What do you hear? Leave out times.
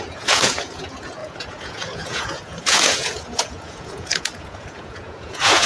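Footsteps in dry fallen leaves: a few slow, uneven steps rustling through the leaf litter, with pauses between them and a couple of short sharp ticks.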